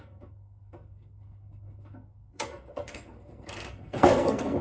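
Wrench work on a rusted-in bolt holding a Subaru Sambar's sheet-metal exhaust manifold heat shield: a few faint clicks, then from about halfway a run of loud, harsh metal scrapes and rattles, the loudest near the end.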